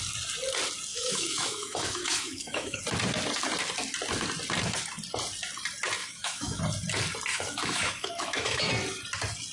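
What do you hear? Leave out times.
A utensil clinking and scraping against a pan as okra is stirred while it sautés with garlic.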